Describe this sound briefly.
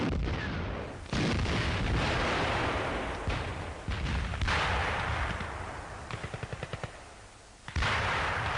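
Artillery fire: repeated heavy gun reports, each with a sudden onset trailing off into rumble, mixed with gunfire.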